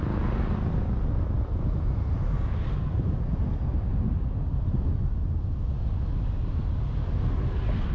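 Steady low rumble of a car driving through city traffic: road and engine noise, with a lighter hiss that swells briefly a few times.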